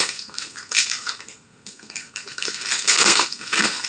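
Pokémon trading cards and their packaging being handled: a string of short rustles and crinkles, the loudest about three seconds in.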